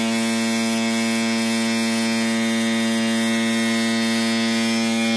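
Steady electric hum of the air compressor feeding an airbrush during spray painting, with a faint hiss of spray above it; it cuts off suddenly at the end.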